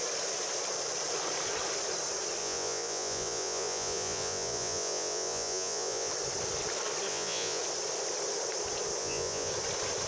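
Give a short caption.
Steady rush of a shallow river flowing over a stony riffle, with a constant high-pitched hiss above it.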